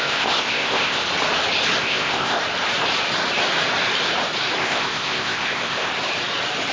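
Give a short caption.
Heavy rain mixed with small hailstones pelting a concrete pavement and tiled doorstep: a steady, dense hiss.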